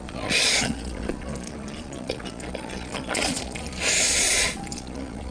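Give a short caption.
Someone slurping up a mouthful of Chapagetti black-bean instant noodles in long, loud slurps.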